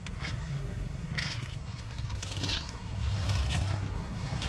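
A child sucking the last drops from a foil drink pouch through its straw, in several short noisy slurps, with the pouch crinkling as it is squeezed. A steady low hum runs underneath.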